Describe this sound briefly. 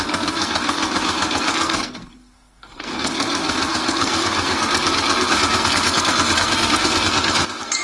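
Bernina electric sewing machine stitching a straight seam through pinned fabric squares at a rapid, even stitch rate.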